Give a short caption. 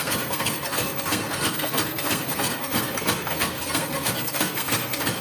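Motor-driven mechanical forging hammer pounding red-hot steel in a rapid, steady rhythm, flattening a large ship's valve.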